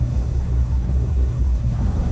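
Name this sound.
cooling fan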